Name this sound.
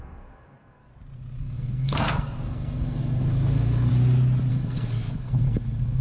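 truck engine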